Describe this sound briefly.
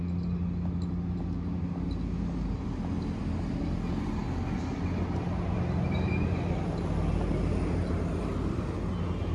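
City street traffic: motor vehicles running and passing, with a steady low engine hum.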